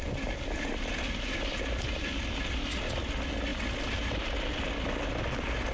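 Dog scooter rolling fast over a gravel road, its tyres crunching under steady, low wind rumble on the front-mounted microphone.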